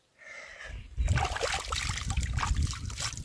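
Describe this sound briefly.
Irregular clattering steps on stony ground over a low rumble.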